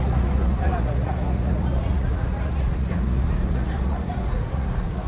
Minsheng Rd., Dahu Township - Walking in the market
Walking in the market, Binaural recordings, Sony PCM D100+ Soundman OKM II